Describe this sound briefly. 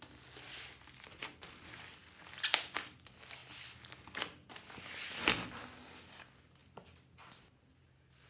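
Hands kneading, squeezing and pulling apart a large mass of foamy slime, giving irregular crackling pops and short squelches. A faint steady hum runs underneath.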